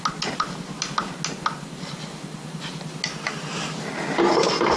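Irregular sharp clicks and taps from hands handling and positioning a small plastic work light, most of them in the first second and a half and two more about three seconds in. About four and a half seconds in comes a louder rustle of a jacket rubbing on a chest-worn microphone.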